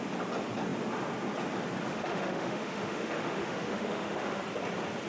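Floodwater being forced up through floor drain vents, a steady rushing, bubbling noise, with one brief knock about two seconds in.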